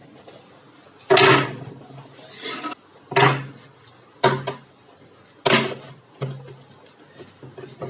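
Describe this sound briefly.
Wooden pieces knocked and set down on a wooden bench top: a series of separate sharp knocks.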